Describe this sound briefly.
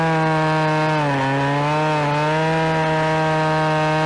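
Husqvarna 445 two-stroke chainsaw with an 18-inch bar running at full throttle while cutting through a large log. The engine pitch dips briefly and recovers several times as the chain is pushed harder into the wood.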